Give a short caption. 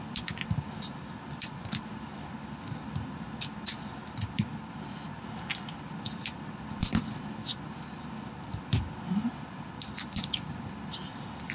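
Small plastic building bricks of a LEGO-compatible set clicking and snapping as they are handled and pressed together. Irregular sharp, quiet clicks.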